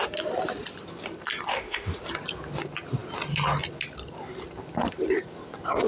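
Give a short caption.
Close-miked chewing and biting of curd-soaked katori chaat: irregular crisp crunches from the fried basket pieces mixed with wet, squishy mouth sounds.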